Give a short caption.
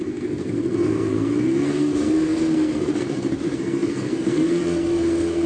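Quad bike (ATV) engine running, heard from on board while riding.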